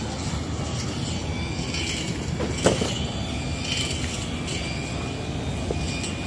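Steady outdoor city background noise with a low rumble, and a short sharp sound about two and a half seconds in.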